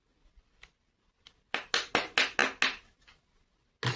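A quick run of about seven sharp clicks of hard plastic toy parts knocking together, just over a second long, then near the end a rougher scraping as the plastic toy dollhouse slides across the table.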